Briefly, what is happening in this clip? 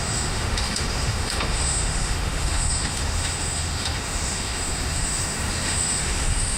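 Outdoor background of insects chirping steadily at a high pitch over a low, steady rumble. A few sharp metal clicks come as a steel handlebar and bracket are worked into place on a walk-behind tractor.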